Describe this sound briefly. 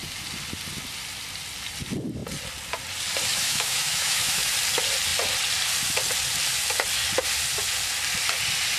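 Pieces of beef sizzling in a frying pan as they are stir-fried, with a wooden spatula scraping and knocking against the pan; the sizzle is loudest early on and settles to a steady hiss. A few knife chops on a wooden cutting board come before the sizzling starts.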